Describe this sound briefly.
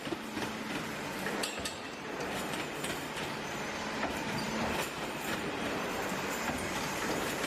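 Hexagonal wire netting weaving machine running, a steady loud mechanical rattle thick with rapid metallic clicks and knocks from its twisting and feed mechanism.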